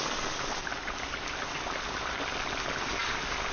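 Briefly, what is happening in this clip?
Fish and tofu stew boiling hard in a large wok over a strong fire: a dense, steady bubbling.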